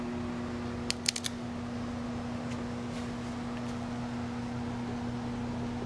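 Steady electrical hum of a Schumacher battery charger supplying current to the dry cell, with a quick run of about four sharp clicks about a second in.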